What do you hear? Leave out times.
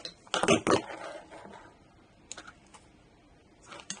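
Small scattered clicks and ticks of insulated wires being bent and handled.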